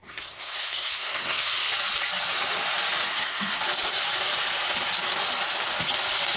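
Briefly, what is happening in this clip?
Crinkle-cut potato chips tipped from a plastic colander onto paper towels and patted dry: scattered soft knocks and paper-towel rustling.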